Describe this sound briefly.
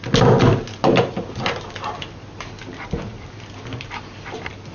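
IDC punch-down tool pressing solid-core network cable wires into the terminal block of a plastic CAT5E faceplate socket.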